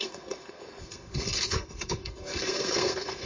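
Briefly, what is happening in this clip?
Glowing charcoal and wood embers being shovelled onto the lid of an aluminium cooking pot: scattered clinks and knocks of coals and metal tool on the lid.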